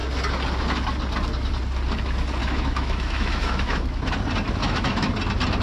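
Massey Ferguson 711 potato harvester clattering steadily as it starts working, with many rapid knocks and rattles, over the Massey Ferguson 35X tractor's engine running underneath.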